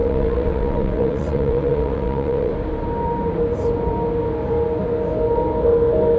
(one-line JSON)
{"title": "Cetatuia Park, Klausenburg, Rumänien - Cluj, Fortress Hill project, water fountain sculptures", "date": "2014-05-27 10:15:00", "description": "At the temporary sound park exhibition with installation works of students as part of the Fortress Hill project. Here the sound of the water fountain sculpture realized by Raul Tripon and Cipi Muntean in the second tube of the sculpture.\nSoundmap Fortress Hill//: Cetatuia - topographic field recordings, sound art installations and social ambiences", "latitude": "46.77", "longitude": "23.58", "altitude": "372", "timezone": "Europe/Bucharest"}